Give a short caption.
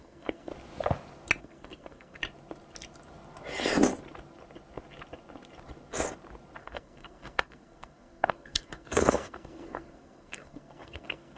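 Close-miked eating of wide ribbon pasta in cream sauce.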